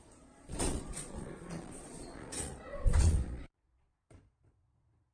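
A run of knocks and bangs, like furniture and a door being handled, loudest a little after two and a half seconds in, then cutting off abruptly into near silence with only a couple of faint clicks.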